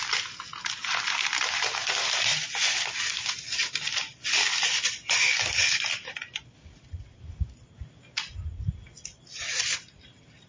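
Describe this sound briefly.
Plastic bouquet wrapping sheets crinkling and rustling as they are handled and folded.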